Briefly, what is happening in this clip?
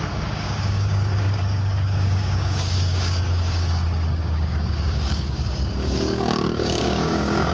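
Vehicle engine and road noise on the move: a loud, steady low drone that eases off and picks up again a couple of times as the speed changes.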